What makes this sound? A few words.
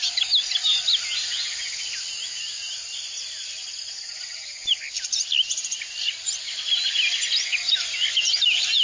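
birds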